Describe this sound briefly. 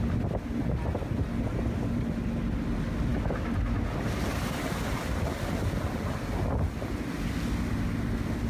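Strong storm wind buffeting the microphone and rough seas breaking and rushing along a boat's hull, with a steady low engine hum underneath.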